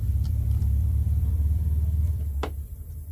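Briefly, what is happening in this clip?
Running water rinsing a gutted sockeye salmon.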